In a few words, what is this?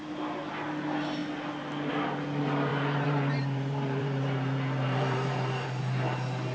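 engine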